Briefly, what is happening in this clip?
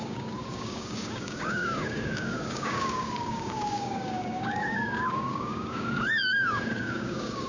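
A siren wailing.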